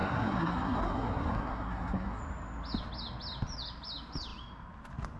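A songbird calls a quick run of about seven falling notes, a little over halfway through. Before that, a steady rushing noise swells to its loudest about half a second in and then fades away.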